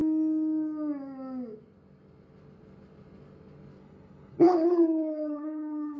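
Doberman howling: a long, steady howl that slides down in pitch and dies away about a second in, then after a pause a second, shorter howl that starts sharply about four seconds in and falls away.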